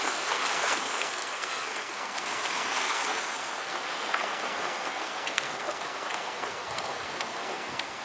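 River water rushing through a riffle, a steady wash of moving current.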